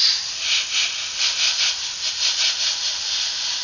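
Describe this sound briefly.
Hand-held airbrush hissing as it sprays thinned paint.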